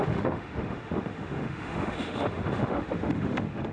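Wind buffeting the microphone in uneven gusts over the rumble of a moving vehicle.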